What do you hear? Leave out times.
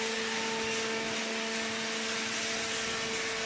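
Hydraulic cardboard baler's electric motor and hydraulic pump running, a steady hum with a constant whine over a hiss.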